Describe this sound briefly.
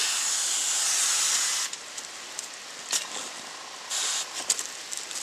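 Water sprayed from a squirter nozzle onto kiln bricks.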